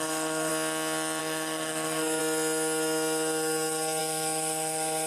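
Small milling-spindle motor of a hobby CNC machine running steadily with a 1 mm drill bit held against hardened razor-blade steel, a steady electric hum whose tone shifts slightly about two seconds in. The bit is spinning in a tiny crater and heating the steel rather than cutting through it.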